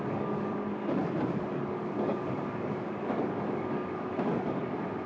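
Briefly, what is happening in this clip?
JR East 205-series electric train heard from inside motor car MoHa 205-608, running at a steady speed with a steady even-pitched hum over a continuous rumble. Wheels click and clack over the rails.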